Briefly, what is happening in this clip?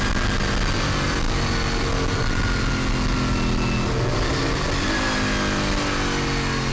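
Porsche 935 'Moby Dick' turbocharged flat-six racing engine heard from the cockpit at speed. Its note climbs and drops over and over as the car accelerates, shifts gear and brakes, over a steady hiss.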